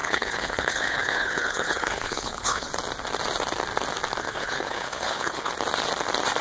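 Steady rain falling, heard as a dense hiss of fine drop ticks with a few louder hits.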